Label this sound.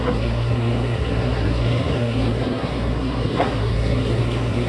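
excavator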